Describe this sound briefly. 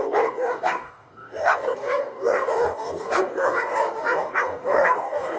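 Many dogs barking in their kennels: a few scattered barks, a lull.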